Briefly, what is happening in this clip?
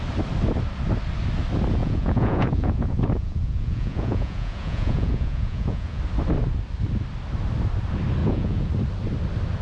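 Ocean surf washing onto a sandy beach, with strong wind buffeting the microphone.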